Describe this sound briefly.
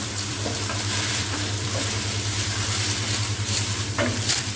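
Sliced mushrooms frying in oil in a non-stick frying pan, stirred with a wooden spatula.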